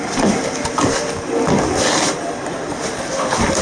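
Soft footsteps on a wooden floor, a few separate steps spaced about half a second to a second apart, in a small room.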